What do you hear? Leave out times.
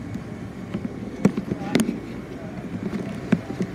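Steady low hum of commercial laundry dryers running.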